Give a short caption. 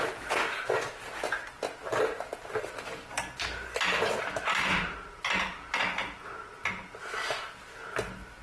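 Wrench working the bolts of a disc brake caliper: irregular metallic clicks and clinks of steel tool on steel.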